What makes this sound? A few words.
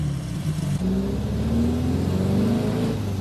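van engine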